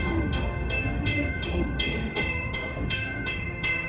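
Railroad crossing bell ringing steadily, about three strokes a second, over the low rumble of open passenger cars rolling past on the track. The rumble drops away as the last car clears the crossing.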